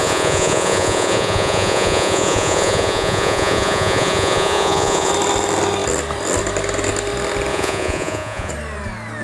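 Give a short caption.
Electric hand mixer running steadily at one speed, its beaters whipping a thick cream-cheese mixture, with occasional clicks.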